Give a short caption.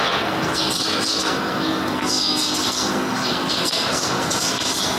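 Small birds chirping throughout.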